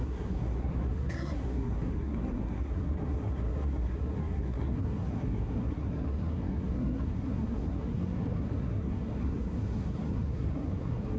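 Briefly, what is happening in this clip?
Airbus A320 cabin noise on final approach: a steady rumble of engines and rushing air.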